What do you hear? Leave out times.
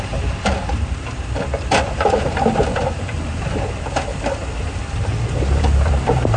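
Heavy earthmoving machinery at work: a diesel engine runs low throughout.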